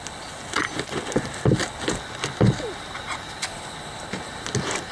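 Metal snips cutting through the cured fiberglass-cloth overhang on the edge of a fiberglass seat: a series of separate sharp snaps and crunches, the loudest about a half, one and a half and two and a half seconds in, then fainter cuts near the end.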